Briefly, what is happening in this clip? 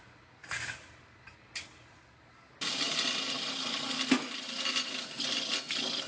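Body hammer tapping on a car's buckled steel quarter panel to relax the buckles after the damage is pulled out.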